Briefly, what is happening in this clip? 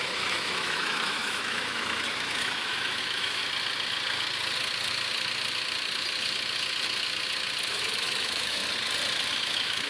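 Tractor diesel engine running steadily under heavy load as a Mahindra Arjun tractor strains to pull a log-loaded trolley, hard enough to lift its front wheels.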